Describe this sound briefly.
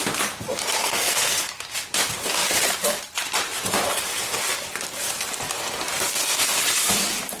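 Crumpled newspaper packing crinkling and a cardboard mailing box rustling and knocking as it is unpacked by hand, in irregular bursts with short crackles.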